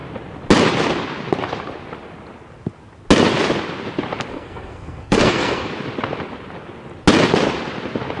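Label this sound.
fireworks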